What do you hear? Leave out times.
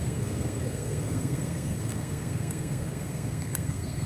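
Steady low rumble of a nearby vehicle engine and road traffic.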